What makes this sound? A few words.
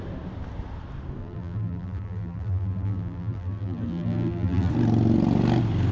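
car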